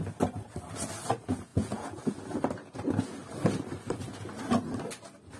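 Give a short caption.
Cardboard shipping box being opened and unpacked by hand: the tape slit, the flaps pulled back, and cardboard scraping and rustling in irregular bursts as the inner shoe box is lifted out.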